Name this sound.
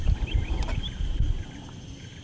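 boat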